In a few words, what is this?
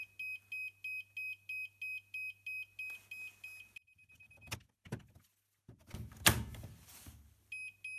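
battery charger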